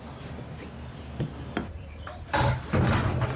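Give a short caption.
Fishing tackle being handled on a wooden workbench.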